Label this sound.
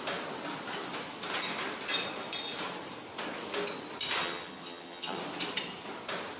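metal tools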